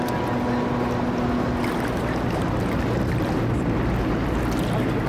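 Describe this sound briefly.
Steady drone of a ferry under way: engine and water noise heard from on board.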